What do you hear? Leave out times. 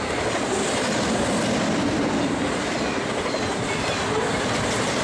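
A BNSF intermodal freight train of double-stack container cars and trailer flatcars rolling past close by. Its steel wheels make a steady clatter over the rails, with faint high wheel squeals now and then.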